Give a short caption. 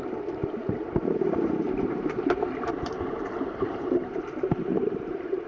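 Muffled underwater sound picked up by a camera submerged in a swimming pool: a continuous churning of water and bubbles stirred by finned swimmers, with many scattered small clicks and knocks.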